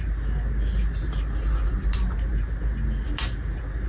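Small folding knife with a G10 handle being folded closed by hand: faint handling ticks, a light click about two seconds in, then one sharp, loud click about three and a half seconds in as the blade snaps shut.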